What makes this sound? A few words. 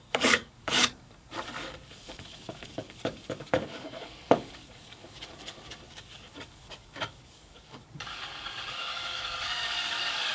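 file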